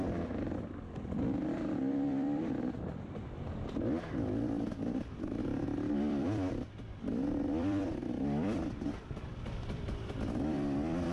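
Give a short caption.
2017 KTM 250 XC-W two-stroke dirt bike engine under hard riding, revving up and down continuously with the throttle and gear changes, with a few brief throttle cuts.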